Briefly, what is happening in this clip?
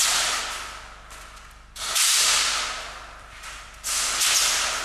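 Feet sliding across the practice mat in repeated Tai Sabaki stepping turns.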